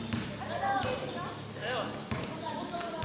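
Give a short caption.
Players and onlookers talking and calling out across an outdoor court, with scattered thuds of a ball striking the concrete.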